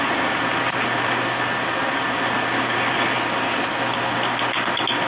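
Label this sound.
line noise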